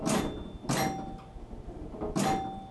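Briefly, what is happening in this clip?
1974 Williams Skylab electromechanical pinball machine in play: irregular bursts of mechanical clacking from its solenoids, relays and score reels, with the bell chimes ringing short notes as points score.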